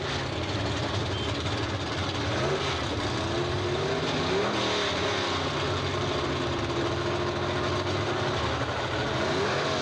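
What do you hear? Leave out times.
Drag-racing cars' engines, loud.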